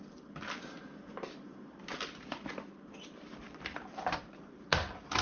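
Sheets of heat-transfer vinyl being handled and laid flat on a table: scattered crinkling and rustling, with two sharper crackles about four and a half seconds in.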